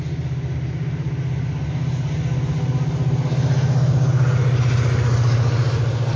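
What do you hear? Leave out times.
Diesel-electric freight locomotive working hard up a grade under load.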